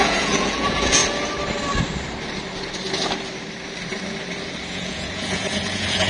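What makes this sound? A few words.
motorcycle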